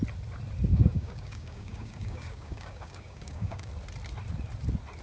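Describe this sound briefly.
Horse's hooves falling on the sandy arena footing as it walks, soft muffled hoofbeats.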